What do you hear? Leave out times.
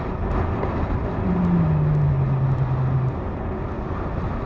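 Motorcycle riding along at road speed, its engine running under steady wind rush on a helmet-mounted camera.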